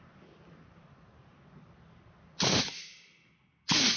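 Pneumatic air snips cutting 1.5-inch hex crab-trap wire, giving two sharp cuts about a second and a half apart in the second half. Each cut snaps loudly and trails off over about half a second.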